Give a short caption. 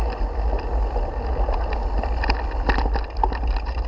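Steady wind rumble on a moving mountain bike's action-camera microphone, with scattered sharp clicks and rattles as the bike runs over a rough dirt and grass trail.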